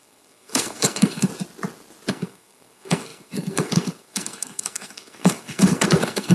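Computer keyboard typing: quiet key clicks in several quick bursts with short pauses between them.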